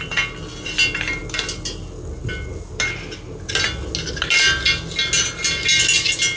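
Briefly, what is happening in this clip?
Hard plastic model-kit parts being handled: a plastic battery box clicking and knocking against a plastic chassis plate.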